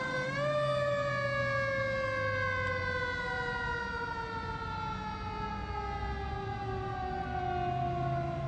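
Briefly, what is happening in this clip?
Fire engine siren wailing.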